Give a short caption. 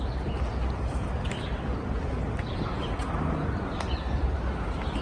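Outdoor ambience: small birds chirping on and off over a low steady rumble, with a few scattered sharp clicks.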